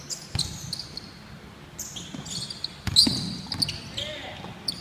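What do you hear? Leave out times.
Basketball game on a wooden gym floor: a ball bouncing and dribbling, sneakers squeaking in short high chirps, and players calling out now and then, all echoing in a large hall.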